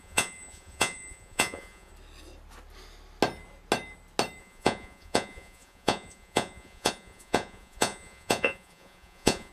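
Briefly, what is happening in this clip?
Hand hammer forging a red-hot bar on an anvil.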